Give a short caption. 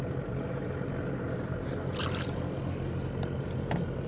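Small motorboat's engine idling steadily, with a handful of short sharp knocks and clatters scattered over it.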